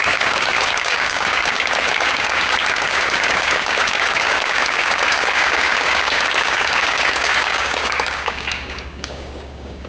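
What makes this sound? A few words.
applause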